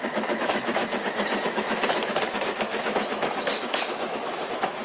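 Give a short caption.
Train passing at speed: a loud, fast, even clatter of wheels over the rail.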